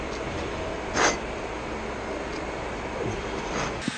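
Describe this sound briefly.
Utility knife cutting commercial carpet along a metal straight edge.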